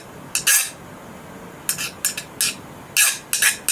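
Hardness-testing file scraped in about ten short strokes, in bunches, across the edge of a heat-treated 1084 steel blade. The file rated 50 is skating off the edge instead of biting: the steel is harder than 50 Rockwell.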